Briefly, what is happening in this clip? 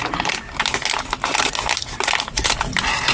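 Thin clear plastic bag crinkling and crackling as it is cut open with scissors and handled, many small crackles following one another.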